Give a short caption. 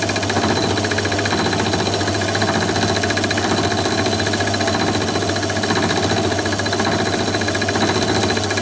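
Myford ML7 lathe running, with an end mill in its chuck milling a slot in a metal component clamped to an angle plate on the cross-slide: a steady motor and drive hum with the rough chatter of the cutter.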